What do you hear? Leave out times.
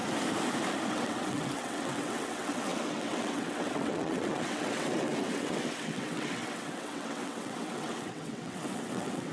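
Snowboard sliding and scraping over groomed snow, a continuous rushing hiss that swells and eases, mixed with wind buffeting the microphone.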